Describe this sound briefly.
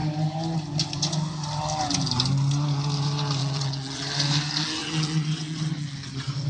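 A pack of first-generation Fiat Panda race cars on a dirt autocross track, several engines running hard together at steady high revs.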